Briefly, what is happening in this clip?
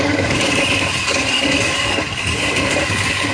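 Wood lathe spinning a hardwood spindle while a flat steel scraper cuts into it, with a steady low motor hum under the cutting noise.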